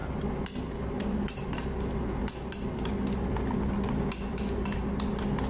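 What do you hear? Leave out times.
Metal spoon clinking against a porcelain bowl while stirring a thick mayonnaise dressing.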